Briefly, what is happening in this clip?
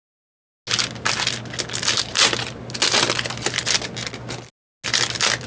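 Wrappers of 2023 Legacy football card packs being torn open and crinkled, with cards handled and slid against each other.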